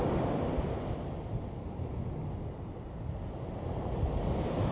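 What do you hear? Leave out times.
Wind rumbling on the microphone.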